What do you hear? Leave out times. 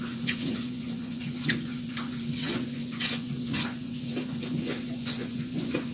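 Crunching and crackling of a crispy breadcrumb-crusted fried tilapia fillet as it is broken apart and eaten: a run of irregular sharp crisp clicks. A steady low hum runs underneath.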